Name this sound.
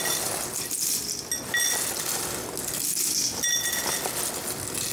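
pouring cereal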